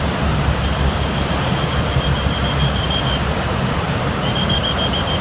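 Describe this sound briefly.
Tawi River in flood, its fast brown water making a steady, loud rushing noise.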